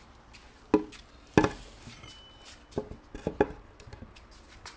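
Wooden cutting board being handled and set down: two sharp knocks of wood on a hard surface about a second apart, then a few lighter knocks.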